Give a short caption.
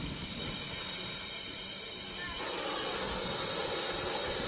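Gas welding torch flame hissing steadily as it welds the seams of a hand-made metal monk's alms bowl.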